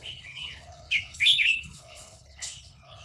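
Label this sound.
red-whiskered bulbul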